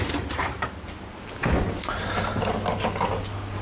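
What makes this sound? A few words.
kitchen noises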